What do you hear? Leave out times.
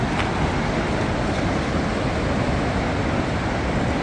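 Steady rushing roar of ocean surf breaking on the rocky coast below, mixed with wind.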